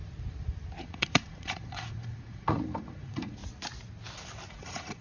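Clicks and rustling from a plastic seasoning jar and its lid being handled while white powder is put into a cooking pot. The loudest is a sharp click about a second in, over a low steady hum.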